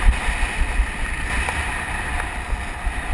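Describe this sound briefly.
Mountain bike riding over a dirt trail, heard from a helmet-mounted camera: wind rumbling on the microphone, with tyre and trail noise and small clicks and rattles from bumps.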